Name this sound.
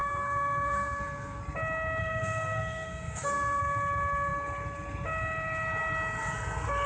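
level crossing siren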